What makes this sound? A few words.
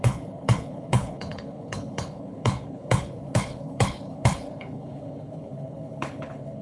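hammer on anvil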